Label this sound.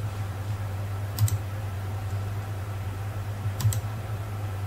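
computer mouse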